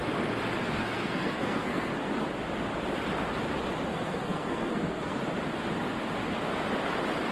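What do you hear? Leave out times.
River whitewater rushing and splashing around an inflatable kayak running a riffle, with wind buffeting the microphone.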